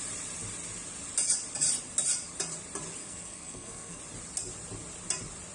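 Metal slotted spatula stirring carrots, raisins and spice masala in a pot as it sizzles steadily while frying down, with sharp scrapes and taps of the spatula on the pot, several in a cluster about one to two seconds in and a few single ones later.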